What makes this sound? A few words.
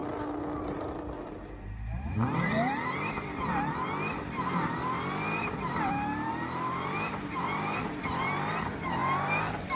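car engine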